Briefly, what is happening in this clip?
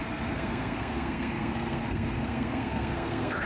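Street traffic ambience.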